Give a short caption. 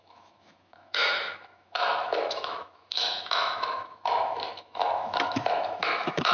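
Close-miked crunching as brittle, thin white sheets are bitten and chewed.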